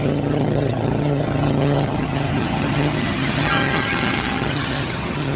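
A truck's engine running as it drives past close by, with a short horn blast of about a second just before four seconds in.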